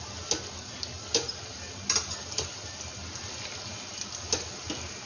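Urad dal bhallas deep-frying in hot oil in a kadhai, making a steady sizzle while a slotted spoon stirs them, with a few sharp clicks.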